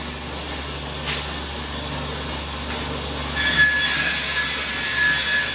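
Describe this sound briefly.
Table saw running with a steady hum, ripping thin wooden boards in several passes. Each cut brings a high-pitched whining screech.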